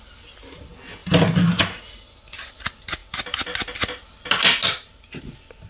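Handling noise from a hair trimmer held in the hand, with its motor not running: a short rustle about a second in, then a quick run of sharp clicks and taps, loudest about four and a half seconds in.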